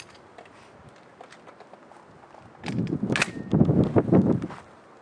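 A single close, loud gunshot near the end, with a short echo trailing after it. Before it come about two seconds of rustling noise and a few faint ticks.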